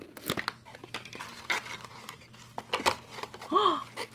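Small cardboard gift box being opened by hand: a run of rustling, crinkling and tearing of paper packaging. Near the end comes a short vocal exclamation.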